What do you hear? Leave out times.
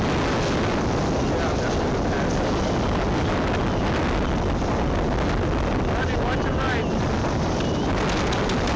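Loud, steady wind rushing over the microphone of a camera carried down a ski slope at speed, mixed with the scrape of sliding over packed snow.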